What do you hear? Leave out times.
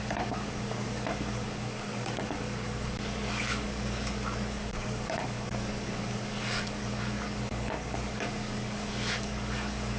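Stainless melon baller scooping balls out of a halved melon, heard as a dozen or so sharp clicks and taps at irregular intervals as the scoop knocks the melon and the balls land in a plastic tub. Under it runs a steady low hum.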